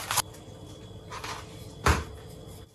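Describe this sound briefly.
Kitchen scissors cutting open the plastic film on a tray of pork.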